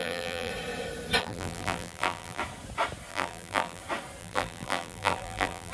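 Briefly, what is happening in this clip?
Mary Ann steam locomotive approaching: steam hissing.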